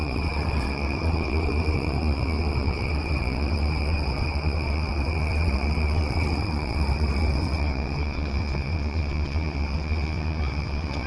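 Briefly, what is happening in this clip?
Crickets chirping in a continuous chorus, a steady high trill, over a low background rumble.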